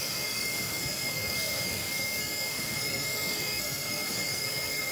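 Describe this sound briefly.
Oster blender's brushed universal motor, its field coils freshly rewound, on a test run with its cooling fan spinning: a steady high-speed whine with a rushing hiss.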